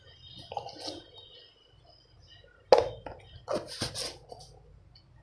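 Light clicks and knocks of kitchen utensils handled at an aluminium pressure cooker while turmeric is spooned in: one sharp click about three seconds in, then a short cluster of knocks.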